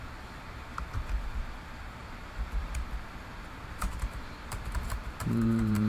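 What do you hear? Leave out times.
Typing on a computer keyboard: irregular keystrokes entering an address into a search field.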